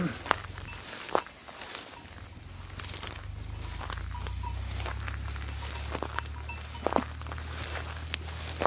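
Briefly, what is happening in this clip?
Sheep grazing in standing dry wheat.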